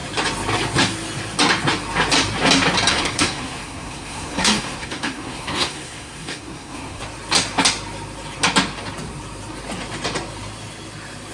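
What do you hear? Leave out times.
JCB 3DX backhoe loader's diesel engine running steadily under load as it digs soil, with a hiss over a low hum.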